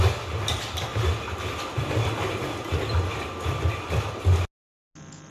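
ANYmal C quadruped robot walking, its feet thudding on the floor in an uneven run of dull footfalls, roughly three a second. The footfalls cut off abruptly a little after four seconds in.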